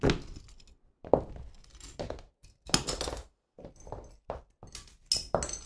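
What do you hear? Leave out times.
A small plastic toy Mercedes Transporter van cracking apart under pressure, its broken pieces clicking and clinking on a metal tread plate.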